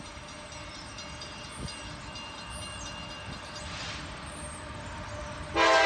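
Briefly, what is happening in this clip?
Freight locomotive air horn sounding four blasts, the third shorter than the others, a long-long-short-long pattern typical of the grade-crossing signal. A rumble builds under it as the train approaches.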